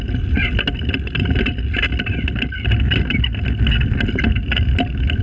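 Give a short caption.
Pedal go-kart rolling over asphalt: a steady low rumble of the wheels and frame.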